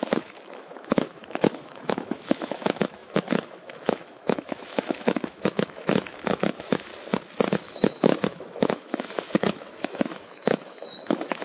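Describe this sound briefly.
Fireworks going off in a dense, continuous run of bangs and crackling, with a short falling whistle now and then.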